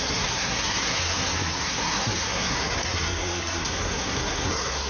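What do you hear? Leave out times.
Large diesel bus engine running close by: a steady low hum under a broad, even rush of noise.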